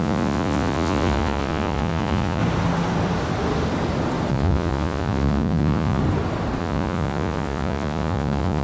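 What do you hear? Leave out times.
Steady heavy rain with thunder.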